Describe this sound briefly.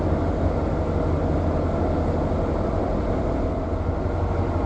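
Steady low engine hum under an even rushing noise.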